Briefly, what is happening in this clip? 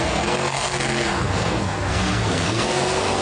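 Monster truck's supercharged V8 engine revving up and down again and again.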